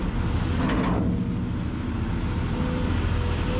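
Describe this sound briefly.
2013 Cat 349E L excavator's diesel engine running steadily.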